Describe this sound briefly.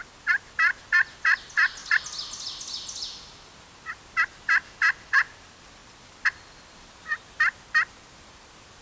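Turkey yelping.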